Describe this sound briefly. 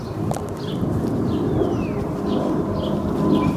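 Birds chirping: many short, repeated calls with a few falling whistles, over a low steady background noise.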